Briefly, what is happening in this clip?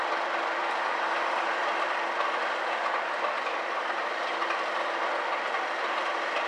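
Train hauled by Class 37 diesel locomotives, with their English Electric V12 engines, running past at a steady distance. The engine and wheel-on-rail noise holds at an even level, with a few steady engine tones under it.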